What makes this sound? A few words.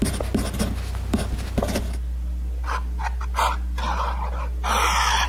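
palette knife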